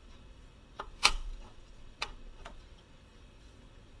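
Powder-coated aluminum radiator shroud being pressed down and seated over the radiator, giving four light clicks and knocks, the loudest just over a second in.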